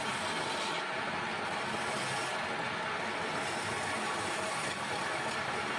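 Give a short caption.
Walnut wood on an electric wood lathe under a hand-held turning tool.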